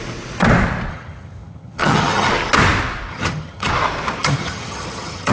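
Vinyl glazed panels of a PGT EzeBreeze four-track porch window being slid down their aluminum tracks, with a rattling slide and a series of sharp knocks as the panels drop and stop at the bottom.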